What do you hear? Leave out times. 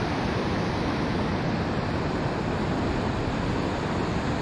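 Surf breaking and washing up a beach, a steady loud rush of water, with wind blowing across the microphone.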